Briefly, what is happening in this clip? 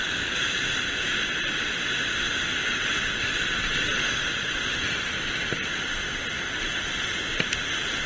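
Water rushing steadily over a dam spillway into the churning pool below, with a few faint clicks along the way.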